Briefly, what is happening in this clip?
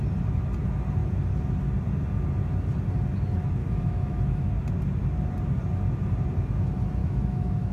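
Cabin noise inside an Embraer 190 jet airliner on final approach: a steady, loud low rumble of airflow and the turbofan engines. A steady whine runs through it and wavers slightly in pitch.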